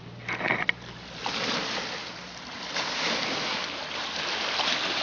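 Small lake waves lapping and splashing against the stones of a rocky shore, swelling and easing several times. A couple of sharp knocks about half a second in.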